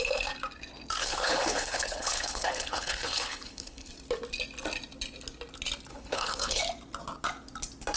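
Cucumber lemonade scooped with a ladle from a glass pitcher and poured into a glass mason jar. Splashing and trickling of liquid, with short clinks of the ladle against glass.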